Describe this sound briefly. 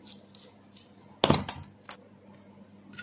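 Small metal parts clinking and scraping as the extension board's metal terminal strips and a metal-shafted hand tool are handled. The clinks are irregular.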